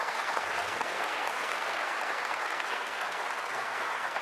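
Audience applauding steadily, a dense clapping that cuts off abruptly near the end.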